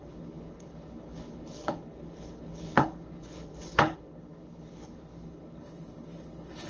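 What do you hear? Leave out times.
Kitchen knife chopping raw chicken wings on a wooden cutting board.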